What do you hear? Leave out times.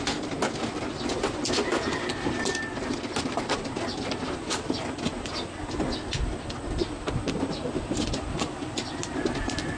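Plastic mahjong tiles clicking against each other and the table as they are drawn from the wall and set down, in irregular single clicks over a steady low hum.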